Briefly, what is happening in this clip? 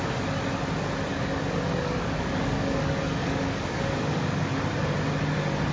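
Steady low mechanical hum over a rumbling noise.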